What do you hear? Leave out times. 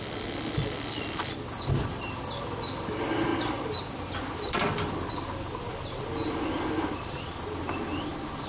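A small songbird singing.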